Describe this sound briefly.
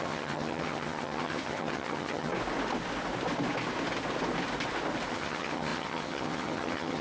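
Steady rain falling on a 1951 Mercury's windshield and body: an even hiss with many scattered sharp ticks of single drops striking.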